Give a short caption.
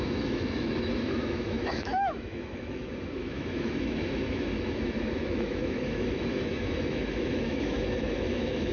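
Cross Country HST Mark 3 coaches rolling past at slow speed, a steady low rumble of wheels and bogies on the track.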